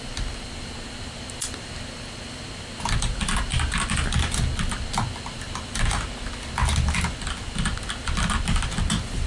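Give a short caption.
Typing on a computer keyboard in quick bursts of keystrokes.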